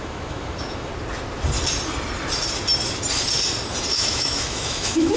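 Small metal pieces jingling and clinking in quick, irregular shakes, starting about one and a half seconds in.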